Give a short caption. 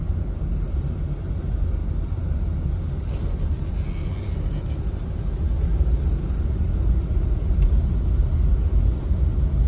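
Steady low rumble of a car's engine and tyres heard from inside the moving car's cabin.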